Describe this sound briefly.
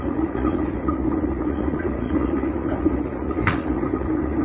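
A pot of yam porridge in tomato stew boiling.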